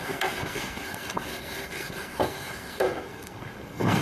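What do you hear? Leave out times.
Board duster wiping marker writing off a whiteboard: a dry, even rubbing, with several light knocks and taps scattered through it.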